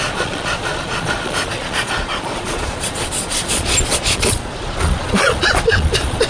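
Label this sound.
sobbing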